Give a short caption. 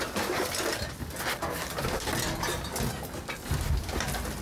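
Scrap iron and old metal cans clanking and clattering as they are shoved and stacked in the back of a van, in irregular knocks. A bird coos now and then.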